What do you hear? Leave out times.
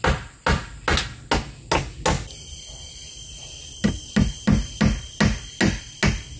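Hand tool striking over and over, as in chopping or hammering: a few scattered knocks.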